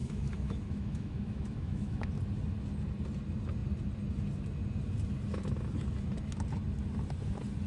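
Steady low rumble of an Embraer 175 airliner cabin, with a few faint clicks and rustles from a seat-back tray table and magazine being handled.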